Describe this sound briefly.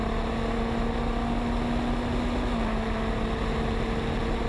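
Racing prototype engine, the MG Lola EX257's turbocharged four-cylinder, heard from on board under race load.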